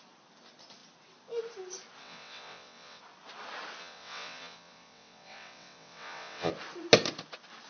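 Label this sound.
football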